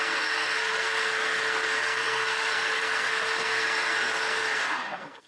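Circular saw on a guide rail cutting a sheet of plywood: a steady motor whine that is switched off about four and a half seconds in and winds down.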